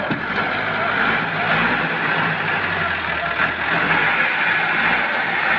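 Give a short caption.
Massey Ferguson 385 tractor's diesel engine running hard under load, its pitch wavering up and down, as the rear wheel spins and digs into loose soil.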